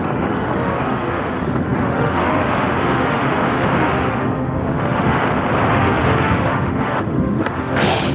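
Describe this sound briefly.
Heavy wind buffeting the phone's microphone while riding in an open vehicle, with an engine running steadily underneath.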